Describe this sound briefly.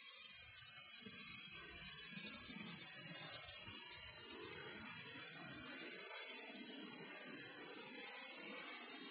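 Bestarc BTC500DP plasma cutter, set to 50 amps, cutting through steel angle iron: a loud, steady, high hiss of the air-plasma arc.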